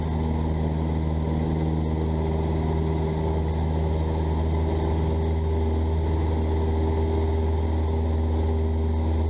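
Cessna 172's piston engine and propeller droning steadily at one even pitch, heard inside the cabin during the climb after takeoff.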